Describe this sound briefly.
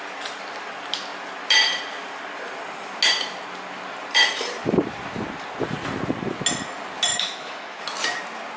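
Cutlery clinking and scraping against dishes during a meal.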